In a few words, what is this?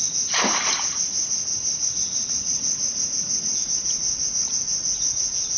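insects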